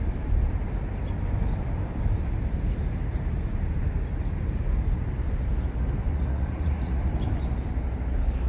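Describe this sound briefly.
Outdoor ambience on a walk: a steady low rumble, with faint short high chirps and ticks scattered through it.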